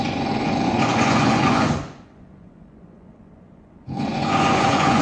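A sleeping person snoring loudly: two long snores of about two seconds each, about two seconds apart.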